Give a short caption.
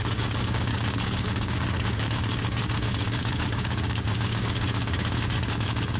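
Drag-race Camaro's engine running at a steady, loud idle on its first start-up, with no revving.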